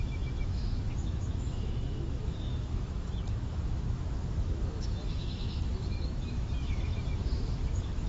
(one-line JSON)
{"title": "Villeray—Saint-Michel—Parc-Extension, Montreal, QC, Canada - Parc Jarry", "date": "2022-05-20 10:03:00", "description": "Recorded with Usi Pro at Parc Jarry with Zoom F3", "latitude": "45.54", "longitude": "-73.63", "altitude": "51", "timezone": "America/Toronto"}